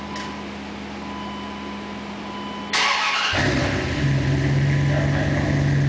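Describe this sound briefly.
Dodge Ram's 5.9 L 360 V8 running through a new single-in, dual-out Flowmaster exhaust.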